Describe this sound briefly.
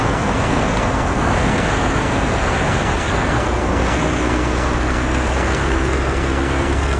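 Kawasaki Ninja 300's parallel-twin engine running at road speed under heavy wind and road noise on a helmet-mounted microphone.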